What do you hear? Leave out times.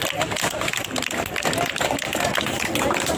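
A small crowd clapping.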